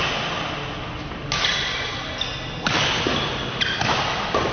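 Badminton rally: sharp racket-on-shuttlecock hits about every second and a half, five in all, each echoing in the hall. Short high squeaks fall between the hits.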